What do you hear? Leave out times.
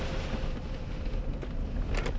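Pickup truck rolling slowly over a gravel road, heard from inside the cab: a low road rumble.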